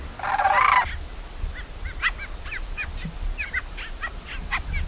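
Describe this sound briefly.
Geese honking.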